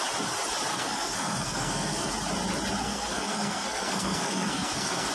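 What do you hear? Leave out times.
Heavy rain falling, a steady hiss, with a vehicle engine running underneath.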